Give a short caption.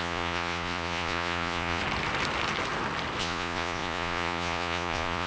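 Steady rain falling: an even, unbroken hiss with scattered single drops ticking through it.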